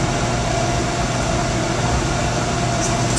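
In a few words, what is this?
equipment hum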